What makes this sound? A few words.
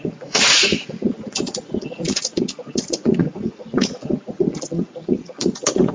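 air rifle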